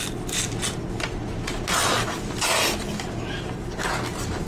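Thin phone book paper rustling and being sliced with a folding knife: a string of short scratchy strokes, the longest and loudest about two and a half seconds in.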